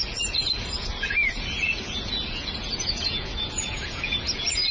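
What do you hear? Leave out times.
A chorus of small birds chirping and twittering, many short high calls overlapping.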